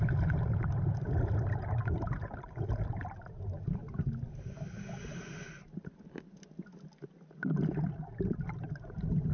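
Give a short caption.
Scuba breathing heard underwater.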